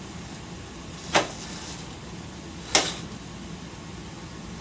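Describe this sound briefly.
Traxxas TRX-4 RC crawler on a 3S battery, its electric motor and gears whirring as it climbs over rocks, with sharp knocks of the truck against the rock.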